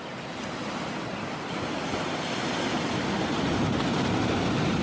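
Ocean surf breaking on a sandy beach: a steady rush of waves that swells louder over the few seconds.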